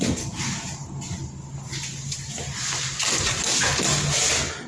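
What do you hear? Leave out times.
Footsteps and rustling on a hard floor.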